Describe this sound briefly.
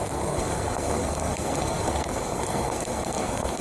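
Steady rain.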